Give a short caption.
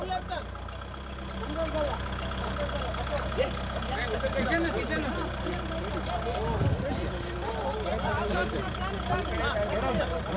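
Tractor's diesel engine running steadily at low revs, a constant low hum.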